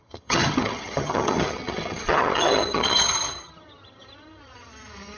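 A wooden front door thrown open with a few clicks, then heavy thuds and a rattling metallic clatter. Its hinges then give a long wavering creak as it swings shut.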